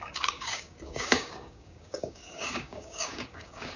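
A person biting and chewing a slice of raw apple: quiet, irregular crunches, the loudest about a second in.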